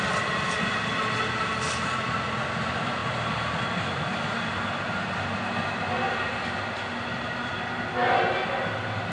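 EMD DE-30AC diesel-electric locomotive running at the far end of a receding four-car LIRR push-pull train, with a train horn sounding in the distance. The sound stays steady, with a short louder sound about eight seconds in.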